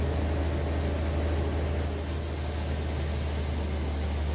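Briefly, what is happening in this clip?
Large band sawmill running and sawing through a big trembesi log: a steady, loud low drone from the machinery with an even hiss of the blade in the wood.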